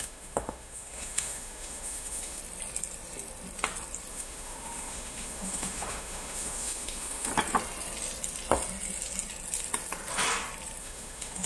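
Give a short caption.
Thick slabs of pork belly sizzling on a charcoal-heated grill plate: a steady hiss with occasional sharp pops.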